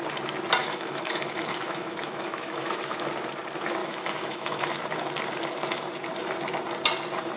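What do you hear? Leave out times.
Pot of pork simmering steadily, with scattered sharp clicks and knocks.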